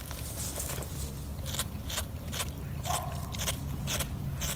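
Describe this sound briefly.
Cats biting and chewing.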